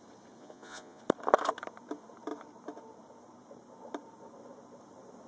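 Keystrokes and clicks on a laptop keyboard and trackpad: a quick run of taps about one to one and a half seconds in, then a few single clicks spaced out over the next few seconds.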